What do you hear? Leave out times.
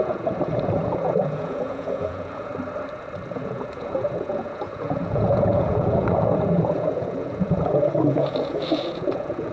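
Underwater sound of a scuba diver breathing through a regulator.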